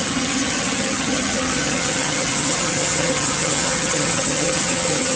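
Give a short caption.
Steady whir of a commercial kitchen's exhaust hood fan and gas range, with a pan of butter chicken gravy bubbling on the burner.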